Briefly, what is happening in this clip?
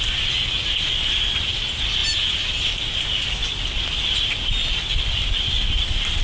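A large flock of blackbirds calling all together: a steady, dense chatter of many overlapping high calls.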